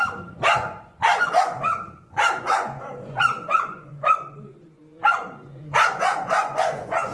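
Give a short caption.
Dogs barking over and over in quick runs of short barks with brief pauses: alarm barking at a spectacled cobra they have cornered.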